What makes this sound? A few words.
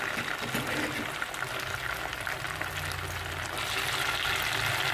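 frying food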